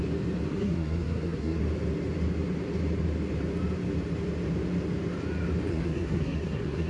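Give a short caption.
A steady low hum throughout.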